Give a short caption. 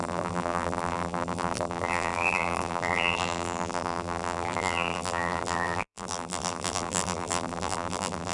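Scratchy rustling and crunching of hedgehogs foraging and shuffling over gravel, over a steady background hiss. Short chirping bird calls come a few times, in small clusters.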